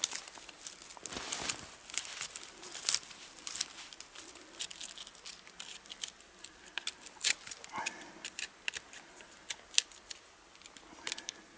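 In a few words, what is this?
twigs snapping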